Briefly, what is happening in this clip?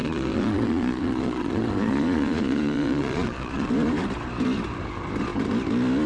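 Yamaha 250 two-stroke dirt bike engine running hard, its pitch rising and falling constantly with the throttle as the bike is ridden over rough trail, with wind and rattle noise on the helmet microphone.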